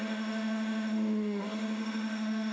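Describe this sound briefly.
CNC key-cutting machine milling a blank for an ABUS 4000 key.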